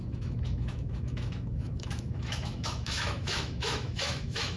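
Pencil scratching on paper in a quick run of short strokes through the second half, about three or four a second, over a steady low room hum.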